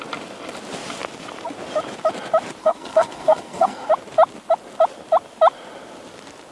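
A run of about a dozen turkey yelps, evenly spaced at roughly three a second. They start about one and a half seconds in and stop about five and a half seconds in.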